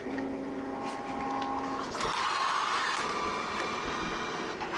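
Canon imagePROGRAF iPF770 large-format inkjet printer running as the print feeds out. A steady motor whine with a few pitched tones turns into a louder, rougher whirr about two seconds in, which lasts about a second and ends in a click.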